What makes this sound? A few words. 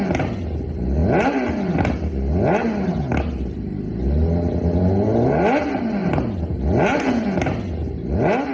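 motorcycle exhaust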